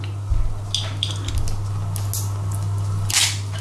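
Scattered light clicks and taps of a pocket-knife tip poking through the label onto the metal cover of a hard drive while hunting for a hidden screw, with a dull thump about half a second in and a sharper click a little after three seconds. A low steady hum runs underneath.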